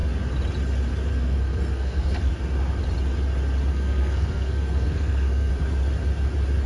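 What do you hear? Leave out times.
2017 IC CE school bus heard from inside the cabin, pulling away and getting under way.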